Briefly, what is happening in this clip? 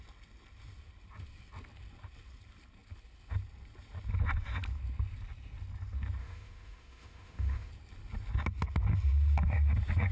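Wind and rushing water buffeting the microphone of an action camera as a kiteboard planes fast over the sea.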